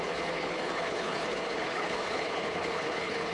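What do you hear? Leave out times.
Jelcz L100 city bus engine and drivetrain running, heard inside the passenger cabin.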